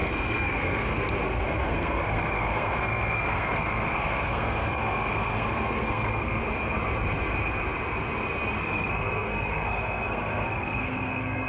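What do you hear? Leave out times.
Airbus A320's IAE V2500 turbofan engines running at low taxi power: a steady high whine over a broad, even rush of engine noise.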